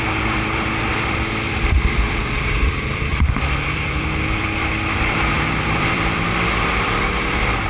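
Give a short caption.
Motorcycle engine under way at highway speed.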